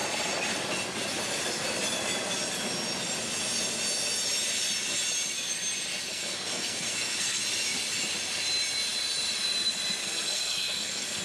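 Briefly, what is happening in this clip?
Freight train of coal hopper cars rolling past: a steady rumble of steel wheels on rail, with clicks over rail joints and a high-pitched wheel squeal throughout.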